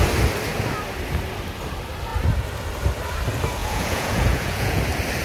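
Small waves washing onto a pebble beach, with wind buffeting the microphone in irregular low gusts.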